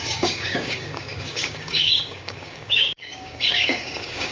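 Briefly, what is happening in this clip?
Jaggery syrup with whole potatoes boiling in a pot, a steady bubbling hiss.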